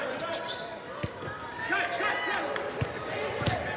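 A basketball dribbled on a hardwood court, bouncing a few times over steady arena crowd noise with scattered voices.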